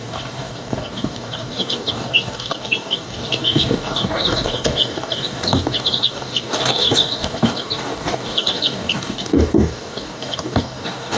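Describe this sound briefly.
A box of week-to-ten-day-old chicks (Barred Rocks, Silver Laced Wyandottes, Blue Copper Marans and ISA Browns) peeping constantly, many short high chirps overlapping. A few dull knocks close by.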